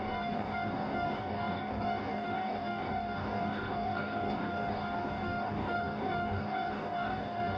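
Japanese railroad crossing warning bells ringing steadily as the crossing is closed. Two crossings' bells sound together, one ringing slightly faster than the other.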